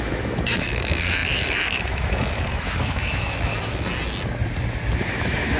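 Heavy saltwater fishing reel working with a rasping, ratchet-like buzz, from about half a second in until about four and a half seconds in, as a fish is fought on the rod. Wind on the microphone and surf rumble underneath.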